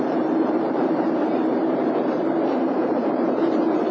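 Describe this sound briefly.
Steady in-cabin noise of a Boeing 757 twin-engine jetliner in flight: an even rush of engine and airflow noise with a steady low hum running through it.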